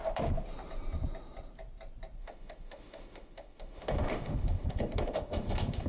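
Air fryer's dial timer ticking rapidly and evenly, about five ticks a second, as the fryer starts. Knocks and clatter from the appliance being handled and plugged in come near the start and again, louder, for the last few seconds.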